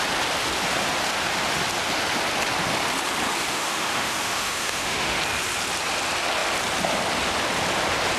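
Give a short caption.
Steady rushing splash of freestyle swimmers kicking and stroking through pool water.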